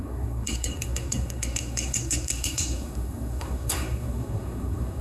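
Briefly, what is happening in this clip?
Small handling sounds of making a candy-kit drink in a glass: scattered clicks and taps, and a plastic stick stirring in the glass.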